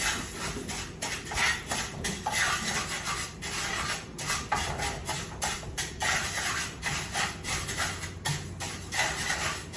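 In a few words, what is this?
stirring rice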